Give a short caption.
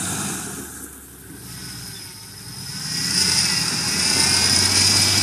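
Off-road 4x4's engine working on rough ground, its pitch rising and falling.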